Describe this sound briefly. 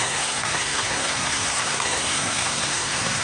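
Rain falling steadily: an even hiss with a few faint scattered ticks of drops.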